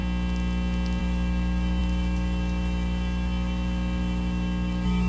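Steady electrical mains hum, a low buzz with many overtones, cutting in abruptly after about half a second of dead silence, with faint crackle on top.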